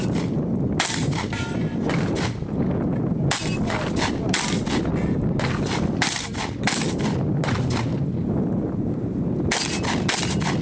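Shotgun fired repeatedly during a practical-shooting stage: more than a dozen sharp shots at irregular spacing, some in quick pairs, with a pause of about two seconds near the end. A steady low rumble runs underneath.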